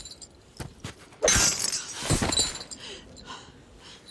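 Two heavy crashing impacts, as in a film fight. A sudden loud one comes about one and a half seconds in and rings on briefly, and a smaller one follows under a second later.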